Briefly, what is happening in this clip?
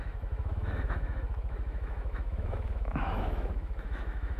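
Honda CT125's single-cylinder engine running at low revs as the motorcycle rolls slowly down a rutted dirt trail.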